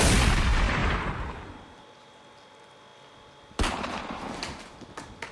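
Two shotgun blasts about three and a half seconds apart, each a sudden bang with a long fading echo; the second is quieter and is followed by a few light clicks.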